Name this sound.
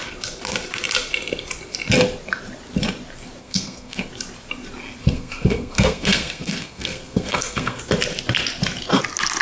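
sieve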